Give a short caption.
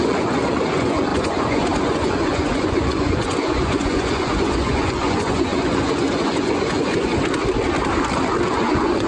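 Lynton and Barnstaple Railway narrow-gauge train running, heard from aboard a carriage: a loud, steady rumble of the wheels and carriage on the track.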